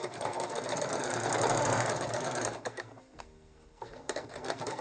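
Electric sewing machine stitching through the waistband seam of a tulle petticoat, with a fast, even run of stitches. It stops about two and a half seconds in and starts stitching again about a second and a half later.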